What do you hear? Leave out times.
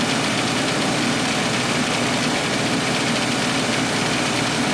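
Refrigerant recovery machine running steadily, its compressor pulling the last refrigerant out of the wine cooler's system as the pressure falls to a few psi.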